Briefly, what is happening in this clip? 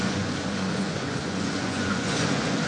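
Motorboat engine running at a steady speed, a low hum under a rush of water and wind.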